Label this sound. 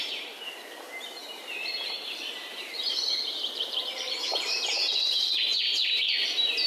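bird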